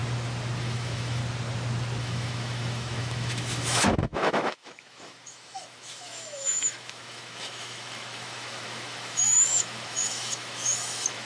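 A dog whining faintly in short, high-pitched whimpers. There is a loud knock about four seconds in, and a low steady hum under the first part that drops away after the knock.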